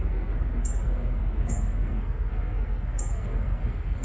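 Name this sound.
animal call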